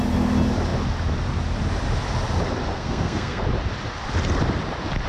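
Whitewater rapid rushing and crashing around a kayak, heard close up from the boat.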